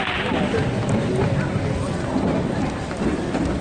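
Indistinct voices of people talking across a gymnasium, with one sharp knock right at the start.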